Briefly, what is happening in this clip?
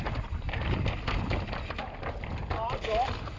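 Wind buffeting the microphone over the rumble, knocks and rattles of a mountain bike's tyres, suspension and drivetrain running fast over rocky singletrack.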